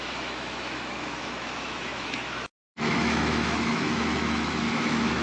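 Steady outdoor noise, cut off by a brief dropout about two and a half seconds in, after which a moored passenger ferry's engine runs steadily and louder, with a low even hum.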